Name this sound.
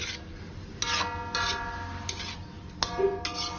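wok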